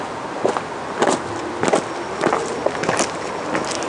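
Footsteps of a person walking at a steady pace over dry leaf litter and ground: about six crunching steps.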